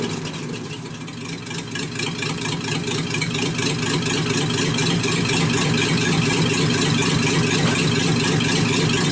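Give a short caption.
Carbureted engine swapped into a Mercedes 126, running with no muffler fitted.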